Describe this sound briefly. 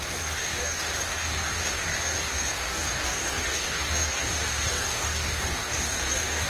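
Light rain falling on a river and the bank around it, a steady even hiss, over a steady low rumble.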